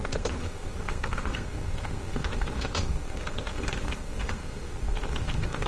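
Typing on a computer keyboard: irregular short runs of key clicks with pauses between them, over a steady low hum.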